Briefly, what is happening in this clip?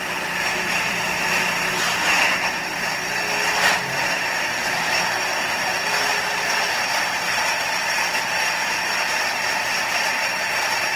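Bottling-line machinery and conveyors running.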